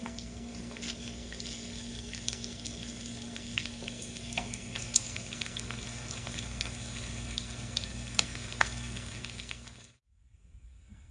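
Bacon and eggs frying in a pan, sizzling with frequent sharp crackling pops. The sound cuts off suddenly near the end.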